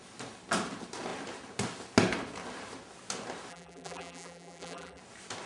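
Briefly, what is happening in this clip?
Hands slapping and knocking against a freestanding padded punching bag and its padded training arm during fast strike-and-parry drills: an irregular run of slaps and thuds.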